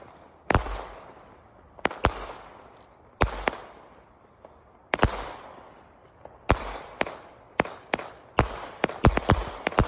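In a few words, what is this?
firework cake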